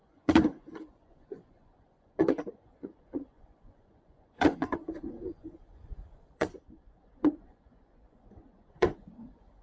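Padded practice swords striking round shields in a sparring bout: a dozen or so sharp knocks at irregular intervals, some coming in quick runs of two or three.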